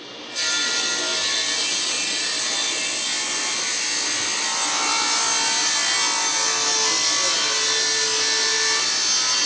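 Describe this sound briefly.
Table saw cutting a board lengthwise along the fence.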